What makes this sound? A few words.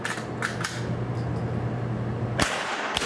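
rifle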